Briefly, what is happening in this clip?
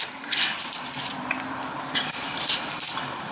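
Copper one-penny coins clinking together as they are picked up and tossed into a cupped hand.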